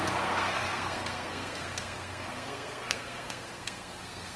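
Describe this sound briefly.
A few light metallic ticks from a Torx screwdriver working the rotor's alignment screw out of the wheel hub, over a steady low hum.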